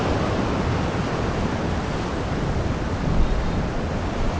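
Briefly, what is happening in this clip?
Small ocean waves breaking and washing up a sandy beach.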